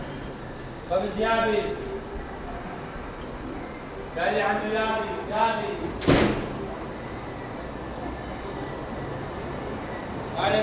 :jaramanah: :street vendor I: - two
Syria, 16 October 2008